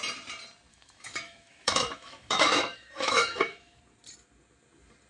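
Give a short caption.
Metal clanks and clinks of a stainless steel lid being handled and set onto a cooking pan.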